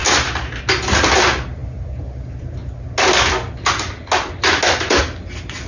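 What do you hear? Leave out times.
Irregular short clatters and scrapes of hands and metal parts at work while a power brake booster and master cylinder are being bolted to the firewall.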